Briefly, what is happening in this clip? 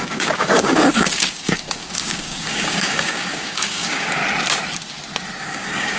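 Leafy bush branches rustling and crackling as hands pull and bend them to free a fishing line snagged in them.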